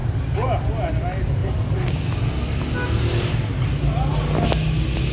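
Busy street ambience: a steady low rumble of traffic, with passers-by talking in snatches and a sharp click about four and a half seconds in.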